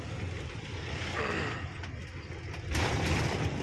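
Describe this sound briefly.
Goods truck's diesel engine running as it drives, heard from inside the cab.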